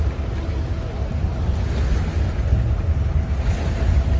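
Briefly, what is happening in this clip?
Wind buffeting the microphone over the wash of lake water at the ramp, with a faint steady hum under it.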